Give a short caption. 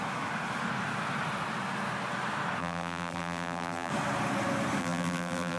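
A car passing on the road.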